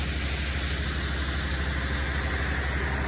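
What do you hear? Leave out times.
Engine of a moored river dredge barge running steadily: a loud, deep, even drone.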